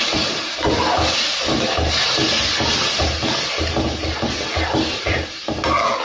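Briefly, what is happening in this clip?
Metal spoon stirring and scraping flour halwa in a metal karahi while the mixture sizzles and hisses from water just added to the hot fried flour and caramelised sugar.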